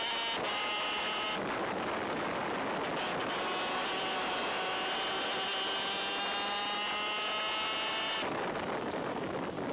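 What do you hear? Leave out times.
250cc DEA two-stroke superkart engine at full throttle, its note climbing in pitch through the gears and dropping at each upshift.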